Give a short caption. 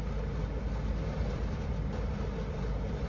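Steady engine and road drone heard from inside a moving vehicle's cab while cruising, mostly low in pitch and even throughout, with no revving or gear changes.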